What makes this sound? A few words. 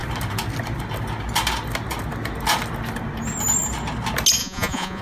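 lovebird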